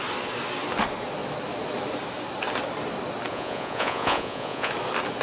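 Miele S6 canister vacuum running steadily on its normal suction setting, its plain floor head (no turbo brush or power head) passing over carpet. Sharp clicks come now and then as shredded paper is sucked up.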